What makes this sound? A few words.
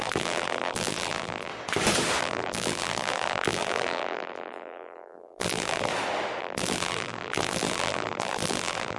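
gunshot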